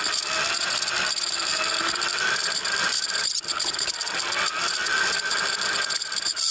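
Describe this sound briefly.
Onboard sound of a radio-controlled crawler driving over rough dirt: the motor and gears whine, rising and falling in pitch with the throttle, over a constant rattle of the chassis and camera mount.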